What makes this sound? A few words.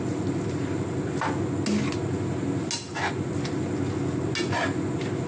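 wok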